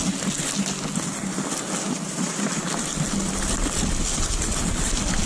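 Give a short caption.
Bicycle riding over rough ground covered in dry leaves and grass.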